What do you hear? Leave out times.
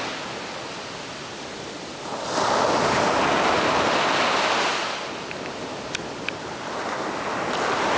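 Ocean surf breaking and washing up a sandy beach.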